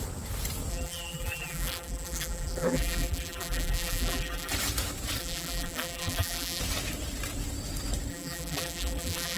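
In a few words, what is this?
knocks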